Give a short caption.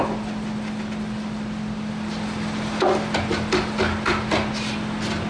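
Wooden knocks and clunks as a hardwood frame with veneered panels is handled and shifted on a workbench.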